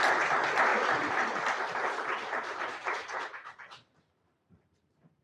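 Audience applauding with dense clapping that dies away about four seconds in.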